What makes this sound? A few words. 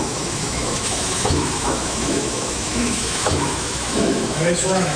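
gas engine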